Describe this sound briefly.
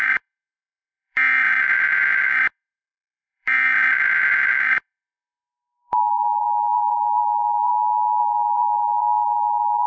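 Emergency Alert System tones.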